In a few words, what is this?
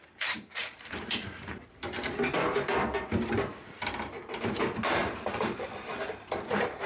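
cordless drill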